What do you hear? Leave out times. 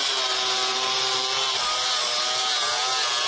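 Handheld angle grinder cutting along the edge of an aluminium composite sign panel. The motor's whine wavers in pitch as the disc bites and eases, over a steady hiss of cutting.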